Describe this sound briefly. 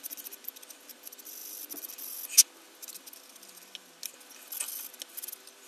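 Medium-grit sanding stick rubbing in short strokes along the plastic leading edge of a 1:72 model kit's wing to take off the seam line. Small clicks and taps come from the kit and tools being handled.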